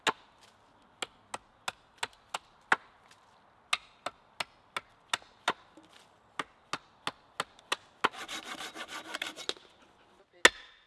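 Hatchet chopping wood on a chopping block: quick, light blows about three a second pointing a wooden stake, a short rasping stretch around eight seconds in, then heavier, evenly paced axe strikes about two a second near the end as an axe bites into an upright branch on the block.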